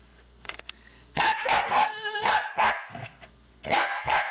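Pembroke Welsh Corgi barking for a frisbee held in front of it. After a quiet start comes a quick run of about five barks, beginning about one and a half seconds in, then two more near the end.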